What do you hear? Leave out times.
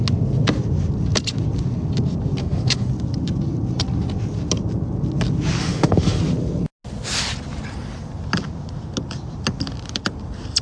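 A utility knife blade cutting and scraping old sealant around an RV roof skylight flange: scattered scratchy clicks over a steady low rumble.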